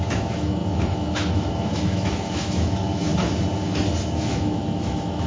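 Steady machine hum of a working bakery, with soft irregular taps and slaps of hands pressing and patting dough flat on a bran-dusted wooden bench.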